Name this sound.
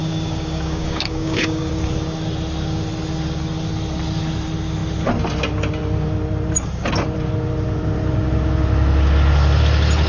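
tow truck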